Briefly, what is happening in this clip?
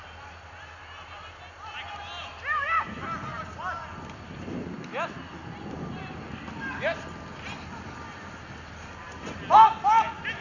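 Scattered short shouts from people on a rugby pitch during open play.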